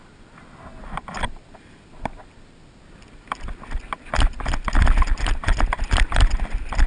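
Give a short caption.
A mountain bike jolting down a bumpy snow slope: dense rattling and knocking from the bike and its handlebar-mounted camera, with wind rumbling on the microphone.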